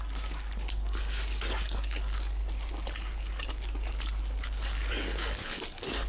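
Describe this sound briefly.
Close-miked eating of a roast chicken: skin and meat tearing under gloved hands, aluminium foil crinkling, and biting and chewing, as a run of small crackles and clicks.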